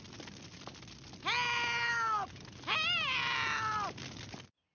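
An old woman's voice crying out twice for help, two long drawn-out calls, the second rising and then falling, over a faint crackle of fire. The sound cuts off abruptly near the end.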